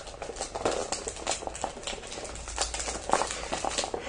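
Cardboard perfume box and its packaging being handled: an irregular run of rustles and light clicks and taps.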